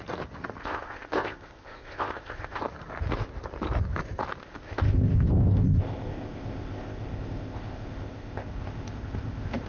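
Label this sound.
footsteps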